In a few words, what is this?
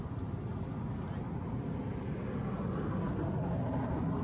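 background noise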